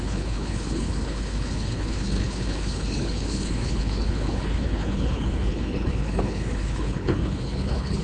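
Steady street noise with a low traffic rumble. A faint whine slides down in pitch through the middle, and there is a small knock near the end.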